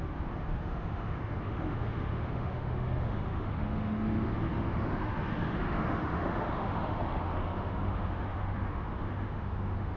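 Distant jet engines of a Boeing 737-900ER (CFM56-7B turbofans) running at low power as the airliner taxis, a steady rumble that swells briefly about halfway through.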